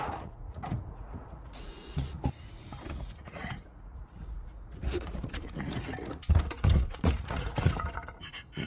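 Irregular knocks and clatter of hand tools striking and prying at timber roof battens during a roof strip-out, with a short squeal about one and a half seconds in and a denser run of heavy knocks in the second half.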